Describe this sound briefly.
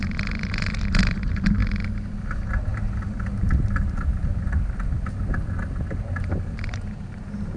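Bicycle riding recorded from a bike-mounted camera: a steady low rumble of wind and tyres on pavement.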